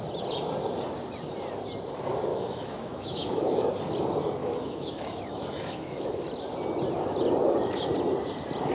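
Birds chirping over a steady outdoor rush, with the soft hoofbeats of a show jumper cantering on the sand arena.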